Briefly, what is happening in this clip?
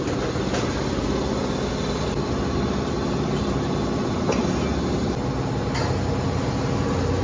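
Steady workshop machine noise with a low hum, broken by a few sharp metallic clicks and knocks.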